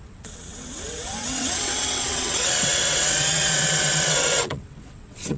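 Drill-driver driving a deck screw into a composite deck board. The motor winds up over about a second, runs steady under load for about three seconds, then stops suddenly. A brief sharp sound follows near the end.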